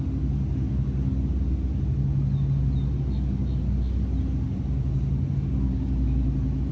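A steady low rumble with a droning, machine-like hum that does not change.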